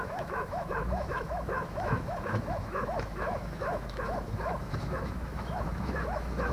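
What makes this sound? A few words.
dog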